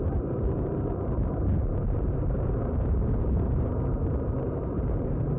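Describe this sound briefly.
Military trucks driving over desert sand.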